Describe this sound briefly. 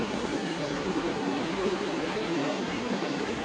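Shallow rocky trout stream running over stones, a steady rush of water.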